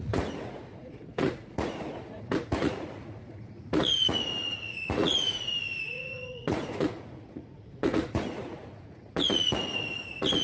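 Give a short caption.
A 100-shot, 0.8-inch firework cake firing: a long, uneven run of sharp bangs from the launches and bursting shells. About ten of the shots carry a whistle that drops quickly in pitch.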